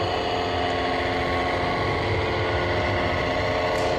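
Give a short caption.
Radio-controlled model tractor's electric drive running with a steady whine as it tows a tipper trailer.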